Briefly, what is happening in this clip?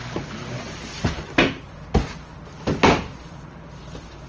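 Cardboard boxes being handled and pulled out of a shipping box.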